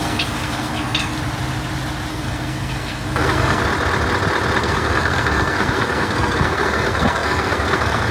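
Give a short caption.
Scania 143 500's 14-litre V8 diesel idling steadily.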